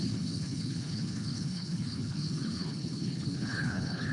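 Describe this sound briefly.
Outdoor ambience: a steady low rumble.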